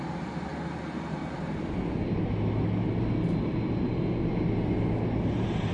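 Steady engine rumble of aircraft and vehicles on an airport apron, with a low steady hum joining about two and a half seconds in.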